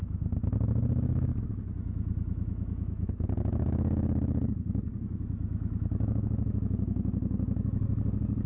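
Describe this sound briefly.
Triumph Scrambler 1200 XC's parallel-twin engine running at low speed, with about six short throttle openings that each rise and fall in pitch.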